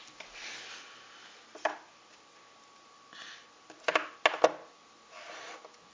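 Scissors and a roll of tape being picked up and set down on a hard tabletop: one sharp clack about one and a half seconds in and a cluster of three louder clacks around the middle, between soft rustles of a hand brushing sheets of card.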